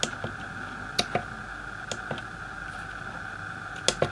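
Keys on an Elektronika MK-161 programmable calculator's keypad being pressed: a few light, separate clicks, two close together about a second in and two more near the end. A faint steady high whine runs underneath.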